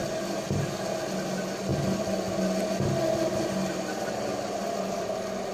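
Washing-machine universal motor running on DC, with a steady hum. Three sharp clicks come in the first three seconds.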